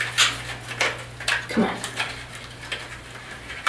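Small cosmetics package being worked open by hand: a few scattered sharp clicks and crinkles as the packaging resists, over a low steady hum.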